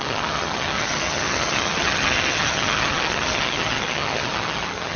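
Standard gauge tinplate toy trains running on three-rail metal track: a steady rumble of wheels on the rails.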